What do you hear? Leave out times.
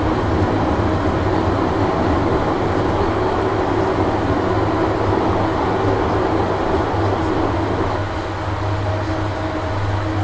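Airbus A350-900 cabin noise while taxiing, heard from a window seat beside the Rolls-Royce Trent XWB engine at idle.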